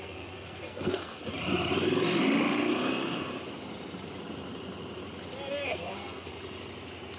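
KTM 890 Adventure's parallel-twin engine running at low speed, getting louder and rising in pitch for about a second and a half as it accelerates one and a half seconds in, then easing back to a steady low run.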